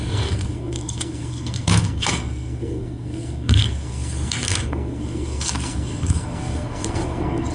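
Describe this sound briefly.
Small plastic toy parts being handled and fitted together by hand: scattered light clicks, taps and knocks of hard plastic pieces.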